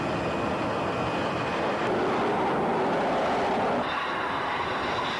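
Jet engines of a MiG-29K fighter running at high power: a steady loud rush with a thin high whine over it, the whine shifting higher about four seconds in.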